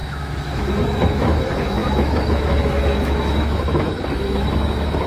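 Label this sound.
bulldozer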